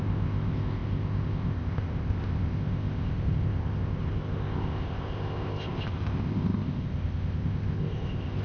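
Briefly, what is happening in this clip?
Motorcycle engine running under way, its pitch rising and falling several times with the throttle, over steady wind and road noise on the camera's microphone.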